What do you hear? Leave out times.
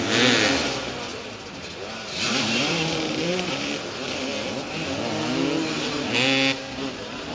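Several motoball motorcycles revving up and down at once as they jostle around the ball, their pitch rising and falling continually.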